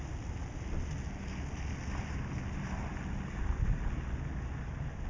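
Steady rain falling on wet pavement and vehicles, with a low steady hum underneath and two dull thumps in the second half.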